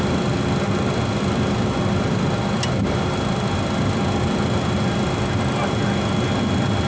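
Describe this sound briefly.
Steady cockpit noise of a Bombardier Challenger business jet taxiing: a low engine rumble under a constant high whine, with a few short thumps from the rolling aircraft.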